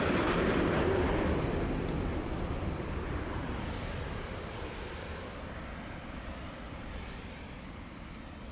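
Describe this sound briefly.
Freight train of high-sided bulk wagons rolling past, a loud steady rumble of wheels on rail.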